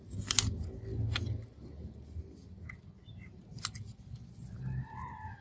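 Paper template being handled and pressed onto a steel leaf spring: soft rustling with a few light clicks and taps of metal, over a faint low rumble. A brief faint tone sounds about four and a half seconds in.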